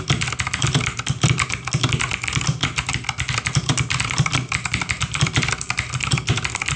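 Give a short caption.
Fast, continuous typing on an E-DRA EK361W 61-key mechanical keyboard. The first part is on Outemu Red linear switches.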